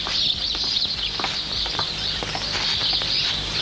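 Outdoor ambience of many birds chirping: a steady, dense high twittering with scattered short chirps.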